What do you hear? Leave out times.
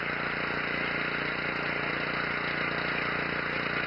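Belt-driven screw-cone log splitter running steadily: its drive motor turning the pulley and spinning threaded cone.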